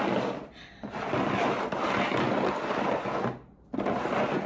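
Bowls being spun and slid around on a tabletop, a dense rattling scrape in three stretches with brief pauses about half a second in and just before three and a half seconds in.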